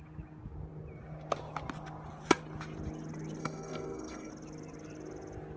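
Tennis ball knocking off a racket and the hard court: a few sharp knocks, the loudest about two and a half seconds in. Beneath them is a steady low hum, with a drone that swells and fades through the middle.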